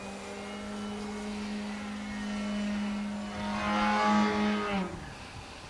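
Electric brushless motor and propeller of a 65-inch U Can Do 3D RC plane on a 6S battery, giving a steady droning whine in flight. The whine grows louder about three and a half seconds in, then its pitch drops sharply and fades away about five seconds in.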